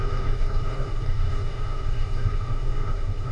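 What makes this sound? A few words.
engine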